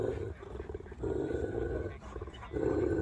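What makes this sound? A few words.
dog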